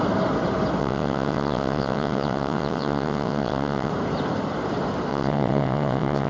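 Steady low rumble of a train running slowly in the distance through the station yard, with a few faint high chirps over it. A steady low hum joins about five seconds in.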